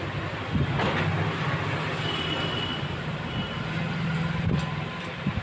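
A few sharp metal clinks and knocks from hand tools and loose parts on the opened engine of a Hero Honda Splendor NXG, the last two near the end, over a steady low hum.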